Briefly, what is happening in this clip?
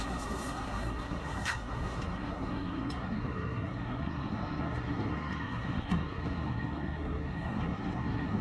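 GE ET44C4 locomotive's V12 diesel idling with a steady low hum. A few sharp clicks and knocks come through it.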